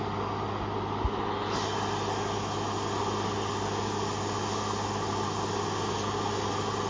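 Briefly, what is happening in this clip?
Truck-mounted borewell drilling rig running steadily, a constant machine drone.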